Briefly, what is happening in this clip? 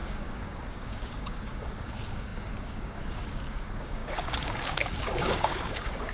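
Kayak being launched and paddled.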